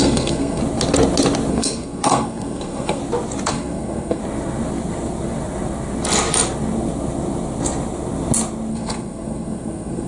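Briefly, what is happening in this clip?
LEGO bricks clicking and rattling as pieces are handled and pressed together, in irregular small clicks with a few louder clatters.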